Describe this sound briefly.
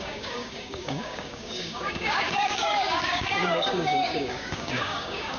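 A futsal ball being kicked and bouncing on a hard concrete court.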